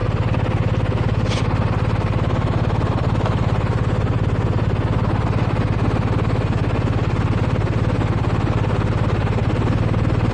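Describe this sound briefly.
Motorcycle riding at a steady speed: a constant low engine hum mixed with wind and road noise, with no change in pitch or level.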